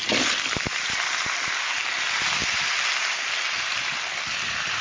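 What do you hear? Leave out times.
Pumpkin chunks frying in hot oil in a metal karai, stirred with a spatula.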